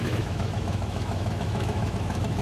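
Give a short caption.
Classic muscle cars and a hot rod driving slowly past one after another, their engines and exhausts giving a loud, steady, deep rumble.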